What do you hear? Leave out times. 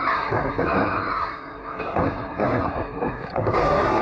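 Several heavy thuds of wrestlers' bodies hitting a pro wrestling ring mat.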